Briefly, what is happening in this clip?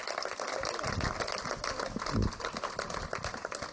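Applause from a small crowd.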